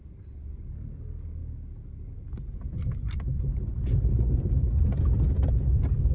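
Car interior: the engine and road noise rumble as the car drives up a sloping lane, growing much louder about halfway through, with light rattling clicks from inside the cabin.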